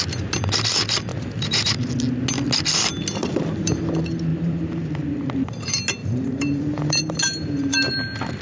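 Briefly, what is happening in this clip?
Cordless impact driver hammering in a series of short bursts on the rusty 12-point flexplate bolts of a Honda K24A engine.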